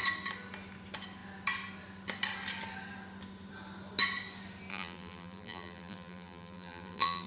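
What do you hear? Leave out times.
Metal fork clinking and scraping against a frying pan in irregular, separate taps while cooked broccoli is served out of it.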